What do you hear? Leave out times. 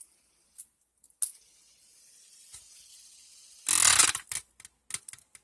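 Handling noise from a fidget spinner and a can: scattered clicks and knocks with a few short scrapes.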